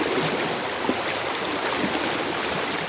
düssel nahe fussgängerbrücke aus wald kommend - mono direktmikrophonierung -aufnahme aus dem frühjahr 2007
soundmap nrw:
social ambiences/ listen to the people - in & outdoor nearfield recordings